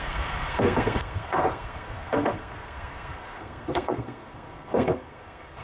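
Wooden poles knocking against one another and the log frame as they are laid onto a platform: about five hollow wooden knocks roughly a second apart, one a quick double.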